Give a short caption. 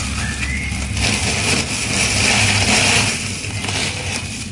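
Clear plastic gloves crinkling and coarse gravelly potting media rustling as hands pack it around a small cactus in a small plastic pot, in irregular bursts.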